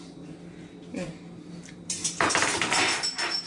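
Metal kitchen utensils and dishes clattering and scraping in a dense run of strokes, starting about two seconds in, as spaghetti is served from a wire sieve onto plates.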